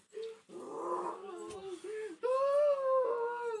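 A person making animal-like howling and moaning cries: a few short, broken sounds first, then about two and a half seconds in a louder, long drawn-out wail that rises and slowly falls in pitch.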